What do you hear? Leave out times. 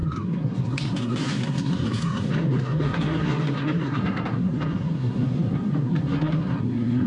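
Case excavator's diesel engine and hydraulics running steadily under load, heard from inside the cab. The bucket is digging through dirt and rocks.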